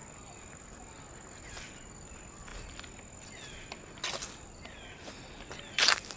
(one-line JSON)
{"title": "Trail, Ouabache State Park, Bluffton, IN, USA - Sounds heard on Trail 4, Ouabache State Park, Bluffton, IN, 46714, USA (Sound recording by Sharon Donlon)", "date": "2019-10-20 15:10:00", "description": "Sounds heard on Trail 4, Ouabache State Park, Bluffton, IN, 46714, USA (Sound recording by Sharon Donlon)", "latitude": "40.72", "longitude": "-85.11", "altitude": "257", "timezone": "America/Indiana/Indianapolis"}